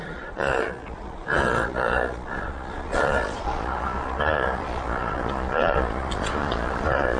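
A cyclist breathing hard while riding, about seven heavy breaths a second or so apart, over a steady low rumble.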